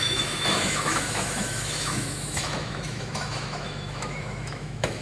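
Semi-automatic neck and body bottle labelling machine running: a steady low motor hum under mechanical whirring and clicking as a glass bottle is turned and labelled, with a sharp click a little past four and a half seconds in.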